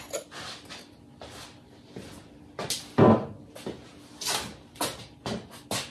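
Handling noises of fired pottery being picked up from inside an electric kiln: short scrapes and clinks against the kiln, with one louder thump a little past the middle.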